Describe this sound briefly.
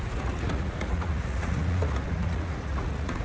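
Steady heavy rain with scattered sharp taps of drops landing close by, and at times the low drone of vehicles driving on the wet road.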